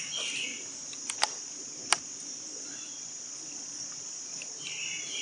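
Steady high-pitched chorus of summer insects in the woods, with a few small sharp clicks between about one and two seconds in.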